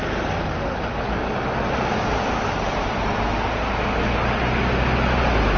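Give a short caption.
Diesel buses and traffic passing close on a city street.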